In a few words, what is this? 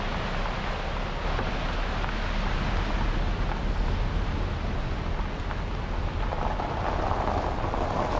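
river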